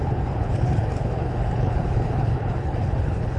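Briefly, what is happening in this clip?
Steady motor-vehicle and road-traffic noise.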